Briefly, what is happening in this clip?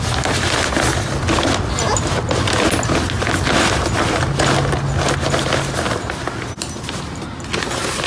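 Nylon fabric storage bag rustling and crinkling as it is pulled down over a folded EchoSmile collapsible wagon, with many small clicks and knocks from handling it.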